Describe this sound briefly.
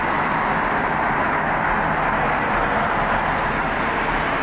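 Distant crowd of swimmers and onlookers shouting and cheering in one steady din as they run into the cold sea.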